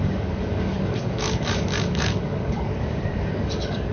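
A quick run of about five sharp kissing squeaks made with pursed lips, a little over a second in, over a steady low background rumble.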